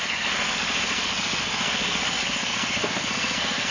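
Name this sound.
band saw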